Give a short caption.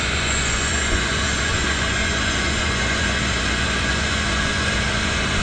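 Helicopter heard from inside the cabin in flight: a steady drone of rotor and engine with a constant low hum and a few steady higher tones.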